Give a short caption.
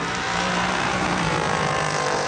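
Street-legal drag cars accelerating hard down a quarter-mile drag strip.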